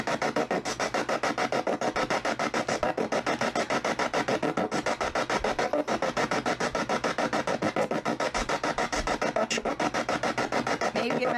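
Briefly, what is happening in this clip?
A spirit box sweeping rapidly through radio stations.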